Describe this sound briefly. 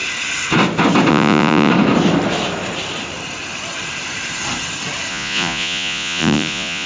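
Steam locomotive moving off.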